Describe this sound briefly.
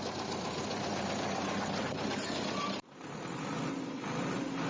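Zetor tractor's diesel engine running steadily and growing louder as the tractor drives up close.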